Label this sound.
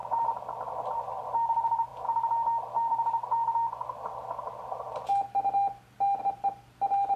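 radio transceiver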